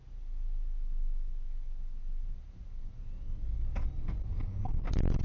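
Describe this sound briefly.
Low rumble of a car running, heard from the dashcam inside the car.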